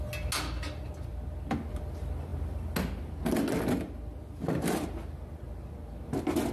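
Truck battery box cover being unlatched and lifted off: a series of knocks and rattling clatters, about six in all, the loudest near the middle and near the end, over a steady low rumble.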